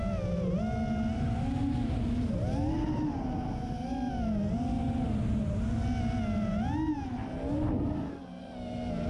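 FPV racing quadcopter's motors and propellers whining from on board, the pitch rising and falling with the throttle through the turns. The sound drops briefly near the end, as when the throttle is cut, then picks up again.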